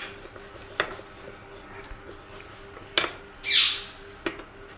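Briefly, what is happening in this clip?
Dough being rolled out with a rolling pin on a board.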